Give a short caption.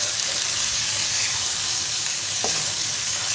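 Chicken, tomatoes and spices sizzling in hot oil in a wok as they are stir-fried with a wooden spoon, the masala being browned. The spoon knocks against the pan a few times.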